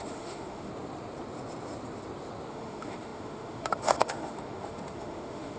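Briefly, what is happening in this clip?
Small metal kitchen gear being packed by hand: a metal tin knocking against the inside of a metal cup in a quick run of light clinks, with a few sharp taps before and fainter taps after.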